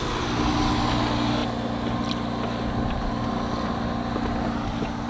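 A boat engine running steadily with a low, even hum, under a rushing hiss that eases off about two seconds in.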